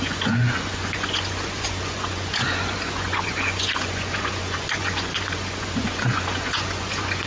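Close-miked eating sounds of a person gnawing and chewing meat off a buffalo chicken wing bone: scattered small wet clicks, smacks and tearing crackles over a faint steady low hum.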